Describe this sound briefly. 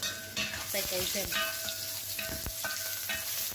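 Cooking oil sizzling steadily around julienned strips in a nonstick pot, with a spatula stirring and knocking against the pan several times.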